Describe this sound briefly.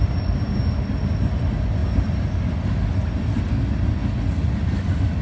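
Freight train rolling past: a steady low rumble of hopper cars' wheels on the rails.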